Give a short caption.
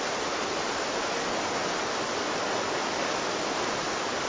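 River water rushing steadily over rocks and riffles, a constant hiss.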